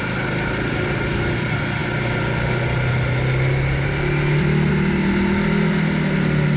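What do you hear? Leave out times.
Conway EMC 529 electric mountain bike being ridden: continuous rolling and drive noise with a steady hum that steps up and down in pitch a few times.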